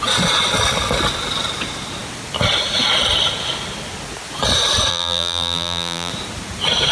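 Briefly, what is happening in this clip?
A man snoring in his sleep.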